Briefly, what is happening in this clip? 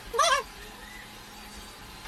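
A cat meowing faintly, two short calls that each rise and fall in pitch.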